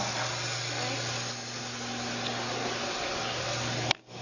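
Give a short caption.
Older Toto Drake toilet tank refilling after a flush: a steady rush of water through the fill valve, with a low hum underneath. Late on.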